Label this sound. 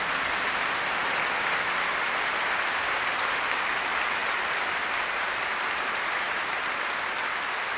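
applause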